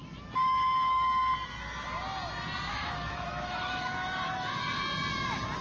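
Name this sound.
signal horn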